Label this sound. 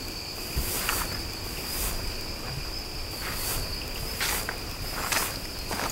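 insects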